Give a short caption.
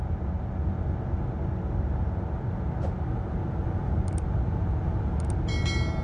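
2020 Subaru Legacy XT's 2.4-litre turbocharged boxer four at full-throttle acceleration, heard from inside the cabin.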